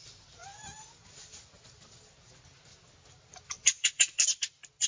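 Young macaque giving a quick run of short, high squeaks, about six a second, near the end. Earlier, about a second in, there is a faint short call that rises and falls.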